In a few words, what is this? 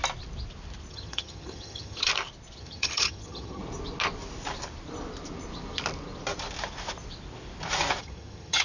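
orgonite pucks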